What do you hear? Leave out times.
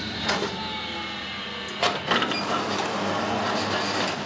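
Book binding machine running.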